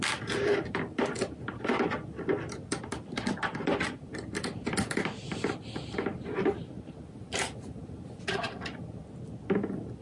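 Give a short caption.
Plastic LEGO bricks clicking and clattering as pieces are picked from a loose pile on a tabletop and pressed onto a model, in irregular sharp clicks and knocks.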